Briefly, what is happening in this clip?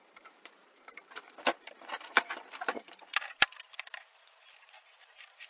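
Steel parts and hand tools handled on a workbench: irregular clinks, taps and knocks of metal.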